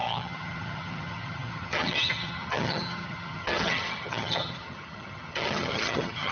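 Electric kinetic log splitter (Forestwest BM11056, 2 HP motor driving a flywheel) running with a steady hum, broken by several loud knocks and cracks as its ram is driven against a big hardwood log. Near the end comes a cluster of heavy knocks as the log tips off the machine, and the hum dies away.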